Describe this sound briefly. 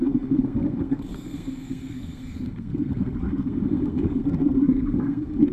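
Scuba diver breathing through a regulator underwater.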